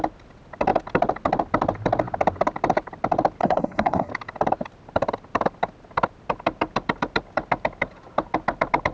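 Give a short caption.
Carving chisel struck with a mallet, cutting into a wooden board: runs of quick, sharp taps with short pauses between them.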